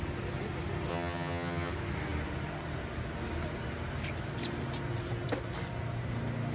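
Steady low rumble of a motor vehicle running, with a single sharp knock about five seconds in as cartons are loaded into the truck.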